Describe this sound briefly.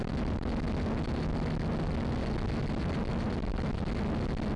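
A small quadcopter drone's electric motors and propellers buzzing loud and steady in flight, as picked up by the drone's own onboard camera microphone.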